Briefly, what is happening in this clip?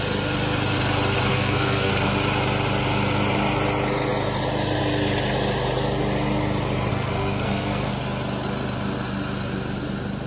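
Walk-behind lawn mower's small engine running steadily under load while cutting grass.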